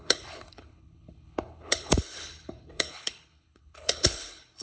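A chef's knife cutting through raw, peeled butternut squash: the blade crunches through the firm flesh and knocks down on the cutting mat with each slice. There are about nine cuts, with two heavier thuds, one about two seconds in and one about four seconds in.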